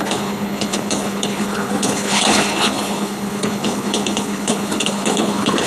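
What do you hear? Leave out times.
Irregular small metallic clicks and taps of a screwdriver and wire ends against an air conditioner outdoor unit's terminal block and sheet-metal casing, as the power cable's terminal screws are tightened so the connections are not loose.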